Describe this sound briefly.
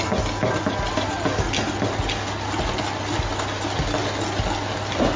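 Whisk beating madeleine batter in a stainless steel bowl, its wires clinking and scraping against the metal, to blend in the melted butter until the batter is smooth.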